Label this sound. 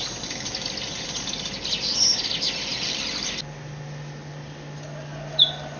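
weaver bird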